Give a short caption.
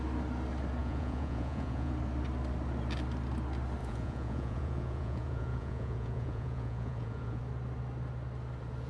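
Komatsu D61EX crawler bulldozer working, its diesel engine running steadily under the clank and grind of its tracks and blade pushing soil.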